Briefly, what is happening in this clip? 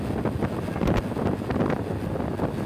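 Wind buffeting the microphone of a rider on the move, a steady rumbling rush with road and traffic noise underneath.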